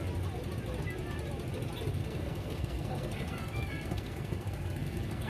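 Steady low rumble of roadside traffic with people's voices talking in the background. A vehicle horn starts to sound right at the end.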